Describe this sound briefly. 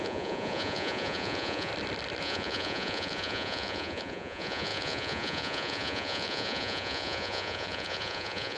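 Wind rushing over a motorcycle-mounted camera at road speed, with the steady drone of the Buell 1125R's V-twin engine underneath.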